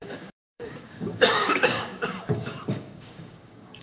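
A man coughing: a quick run of about five coughs, the first the loudest, trailing off after about three seconds.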